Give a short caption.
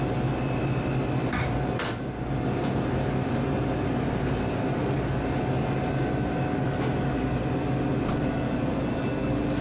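Steady hum of kitchen ventilation or refrigeration, broken by sharp knocks and clanks of kitchen equipment being handled.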